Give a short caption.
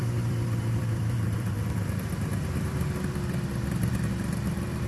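Vintage two-stroke snowmobile engine running while riding.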